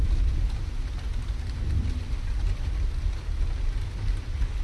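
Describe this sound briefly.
Thunder rumbling low and long, rising and fading several times, over a faint steady hiss of rain.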